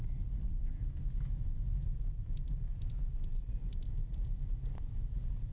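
Steady low rumble with a few faint high clicks.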